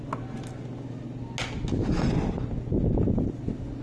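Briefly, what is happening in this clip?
Small screwdriver working the side-plate alignment screws out of a steel revolver frame: faint scraping and handling noise.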